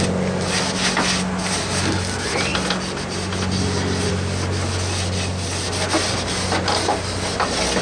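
Cloth shop rag, damp with carburetor cleaner, rubbing over a cloudy plastic headlight lens in irregular back-and-forth wiping strokes, polishing off the oxidation. A steady low hum runs underneath.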